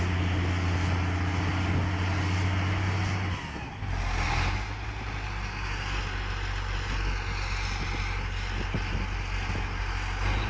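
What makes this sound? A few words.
diesel engine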